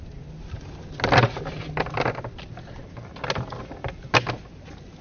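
Irregular knocks and thumps on a small wooden boat's hull as a cast net and its catch are handled in the bow, about five over the few seconds, the loudest about one and a half seconds in.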